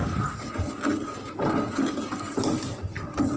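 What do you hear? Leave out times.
A metal ladle stirring boiling milk payasam in a metal pot, knocking and scraping against the pot's bottom and sides in irregular strokes to keep the sago from sticking.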